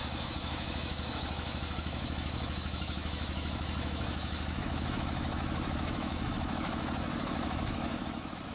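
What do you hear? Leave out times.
Single-cylinder diesel engine running steadily under load, driving a circular saw blade that rips lengthwise through a long waru log.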